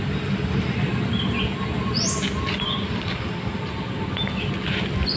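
Birds chirping: a few short, scattered calls, with a quick rising high note about one and a half seconds in and another near the end, over a steady low background noise.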